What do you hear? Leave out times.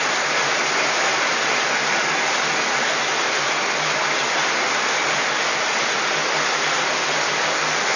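Steady rain falling on a cruise ship's mostly metal balcony and railing: a dense, even hiss that rattles around the metal. A faint low hum runs underneath.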